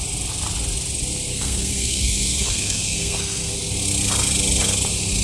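Outdoor background: a steady high hiss, with a low rumble and faint soft knocks underneath.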